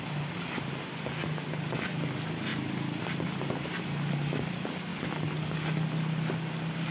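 Steady rain falling on foliage and a paved road, with many scattered close drops ticking. A low steady drone runs underneath, a little louder about halfway through.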